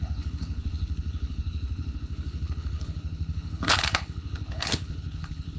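A steady, rapidly pulsing low rumble like a small engine running, with two sharp clacks about three and a half and four and a half seconds in.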